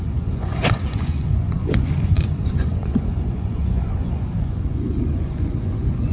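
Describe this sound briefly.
An iron striking a golf ball off turf.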